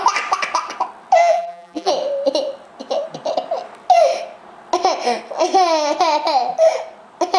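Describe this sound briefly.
Toddler laughing in several separate bouts of giggles, each a run of short high syllables falling in pitch.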